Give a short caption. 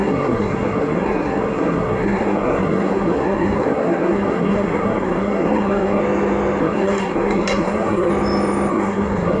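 Aquarium pump humming steadily, with a few faint clicks.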